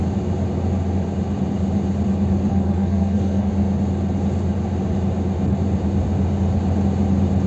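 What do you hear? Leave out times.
Scania R500 truck's diesel engine running under way, heard inside the cab as a steady low drone with road noise.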